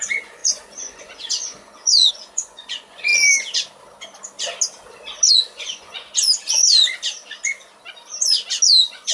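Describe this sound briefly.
A flock of small aviary finches and waxbills calling: many short, high chirps, many sliding quickly down in pitch, overlapping at an irregular pace.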